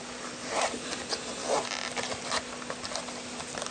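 Hands handling a compact camera in its case and strap: a few short rustles and clicks, over a steady low hum.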